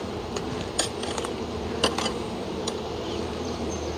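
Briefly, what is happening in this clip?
Honey bees buzzing in a steady drone around an opened wooden hive. Over it come sharp clicks and knocks of a metal hive tool against the wooden frames and box.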